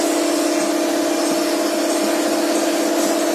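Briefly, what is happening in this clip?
A machine running steadily, giving a constant hum of one unchanging pitch over a background hiss.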